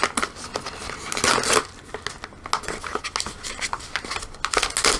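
Plastic bag of popcorn being opened, crinkling and tearing, with louder crackling about one and a half seconds in and again near the end.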